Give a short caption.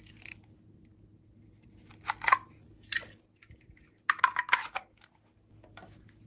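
Hands handling small plastic makeup tubes and containers: scattered light clicks and taps.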